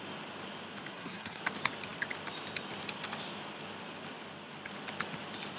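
Typing on a computer keyboard: quick runs of light key clicks, one starting about one and a half seconds in and a shorter one near the end, over faint room hum.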